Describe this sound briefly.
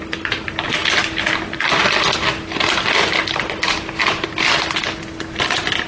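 Disposable plastic piping bag crinkling and crackling in quick, irregular bursts as it is handled, filled with buttercream frosting and squeezed down toward the tip.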